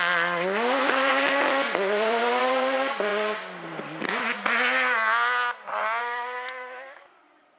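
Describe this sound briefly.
Off-road rally cars passing flat out on a dirt stage.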